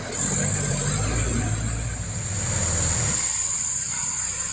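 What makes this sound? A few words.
truck engine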